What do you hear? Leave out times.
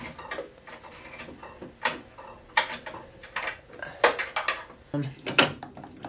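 Aluminium table-saw extension-wing rails and metal brackets clinking and knocking as they are slid into place and fitted. It is a scattered series of separate sharp metallic clicks.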